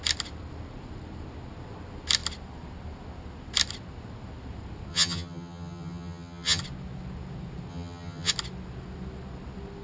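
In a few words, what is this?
camera shutter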